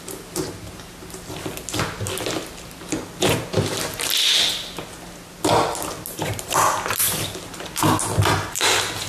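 Clear slime packed with cubes of melamine foam sponge being squeezed and kneaded by hand: irregular wet squelches, pops and crackles as the sponge cubes are pressed through the slime. The loudest crackling squelch comes about four seconds in, followed by a run of sharp ones through the second half.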